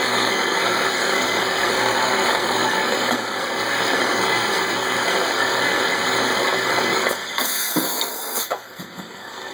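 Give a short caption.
Automated laser marking machine running with a steady motor noise.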